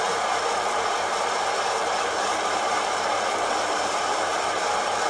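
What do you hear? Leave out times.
Kaffelogic fluid-bed coffee roaster running mid-roast: its fan blows hot air steadily up through the roast chamber, with a fine rattle of beans tumbling in the airflow.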